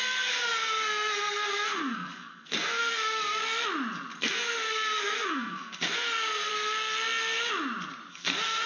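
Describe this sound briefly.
Pneumatic air gun spinning a wire brush to scrub the brake caliper and wheel hub clean.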